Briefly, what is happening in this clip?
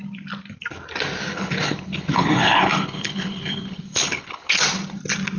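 Close-up chewing of chicken and roti.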